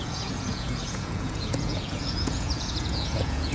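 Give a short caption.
Outdoor ambience: a low, uneven rumble of wind on the microphone, with faint bird chirps now and then.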